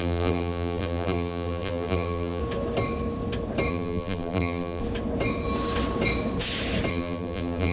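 Inside the cab of an EMD F59PH diesel locomotive, the engine runs with a steady hum and rumble. Sharp metallic strikes repeat every half second or so, and a brief hiss comes about six seconds in.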